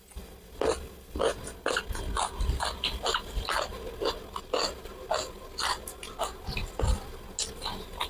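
A person chewing food close to the microphone: irregular crunches, wet mouth clicks and smacks, starting about half a second in.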